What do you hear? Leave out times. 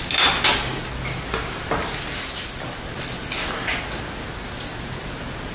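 Small parts being handled on a homemade organ mechanism: the aluminium bearing block of the wooden connecting rod being fitted onto the steel crankshaft.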